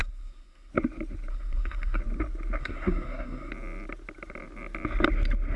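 Trail motorcycle engine running at low revs, under a heavy low wind rumble on the microphone, with many short knocks and rattles throughout.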